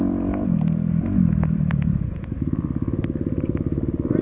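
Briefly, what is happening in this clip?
Off-road dirt bike engine revving up and down as it accelerates and slows on a muddy trail, heard from a camera mounted on the bike, with frequent knocks and clatter from the bike over rough ground.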